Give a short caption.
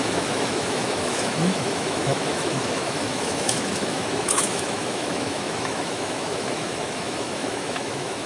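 Small rocky river flowing steadily over stones.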